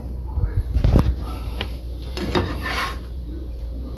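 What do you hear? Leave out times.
Kitchen handling noises of a frying pan at a counter.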